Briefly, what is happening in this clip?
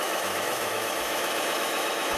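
RC fire truck running steadily while its water cannon sprays, an engine-like hum with steady whining tones.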